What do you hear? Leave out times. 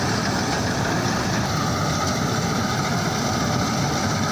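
Balkar combine harvester running steadily as it cuts and threshes rice: its engine and threshing machinery make a dense, continuous mechanical noise with a steady high whine over it.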